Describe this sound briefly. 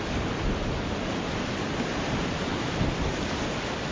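Loud, steady rush of whitewater rapids, heard from a kayak paddling through them.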